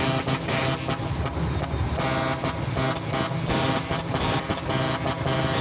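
Trucks' 'ong vàng' (golden bee) horns blaring together, many tones at once in long blasts broken by frequent short gaps.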